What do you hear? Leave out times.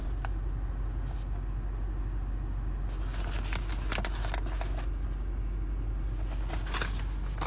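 Steady low drone of a 2022 BMW X6M heard from inside the cabin on the move, with several short bursts of scraping noise.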